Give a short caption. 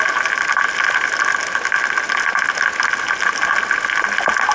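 Underwater ambience heard through a camera housing: a constant crackle of sharp clicks over a steady hiss.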